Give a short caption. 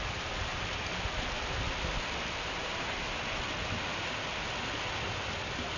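Heavy rain pouring down steadily in a strong thunderstorm, an even hiss of water.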